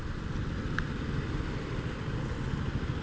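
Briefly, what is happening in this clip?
Motorcycle being ridden: the engine runs steadily under road and wind noise.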